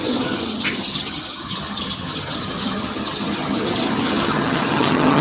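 Water running from a garden hose and splashing onto the porch floor, a steady hiss.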